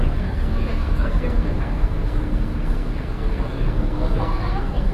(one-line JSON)
{"title": "仁愛區, Keelung City - Walking on the road", "date": "2016-07-16 18:16:00", "description": "from the station, Walking on the road, Traffic Sound, Footsteps", "latitude": "25.13", "longitude": "121.74", "altitude": "10", "timezone": "Asia/Taipei"}